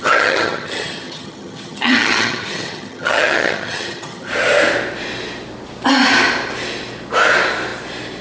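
A woman's hard, forceful breathing from the exertion of repeated jumping back lunges: sharp gasping breaths in a steady rhythm, seven of them, one about every second and a half.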